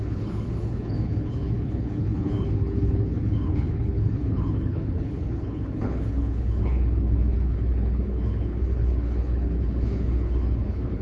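Hotel elevator car, a Haughton unit modernized by Schindler, travelling down the shaft at speed: a steady low rumble and hum of the moving cab.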